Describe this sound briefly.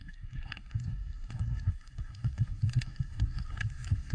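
Underwater ambience picked up by a diving camera: a muffled low water rumble with frequent sharp clicks and crackles.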